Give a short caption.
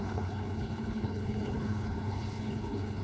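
Hitachi crawler excavator's diesel engine running steadily at working revs.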